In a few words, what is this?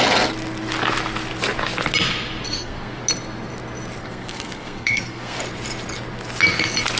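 band saw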